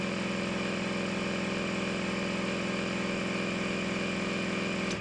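Small 12-volt electric air compressor of a helper-bag kit running with a steady, loud hum as it pumps the air helper bags past 50 psi. It cuts off suddenly about five seconds in.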